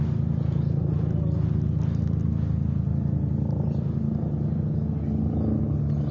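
A motor or engine running steadily with a low hum, shifting slightly in pitch about five seconds in.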